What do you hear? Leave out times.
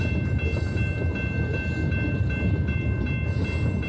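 Mixed freight train of hoppers, boxcars and tank cars rolling through a grade crossing: a steady rumble of wheels on rail, over the continuous ringing of the crossing's warning bell.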